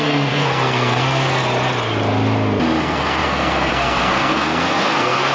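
A vehicle engine revving, its pitch rising and falling as the revs change, with a shift in the engine note about two and a half seconds in.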